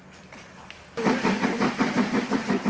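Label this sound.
steam locomotive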